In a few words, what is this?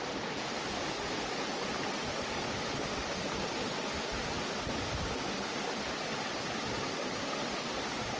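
waterfall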